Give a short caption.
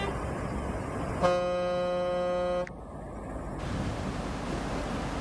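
A vehicle horn honks briefly.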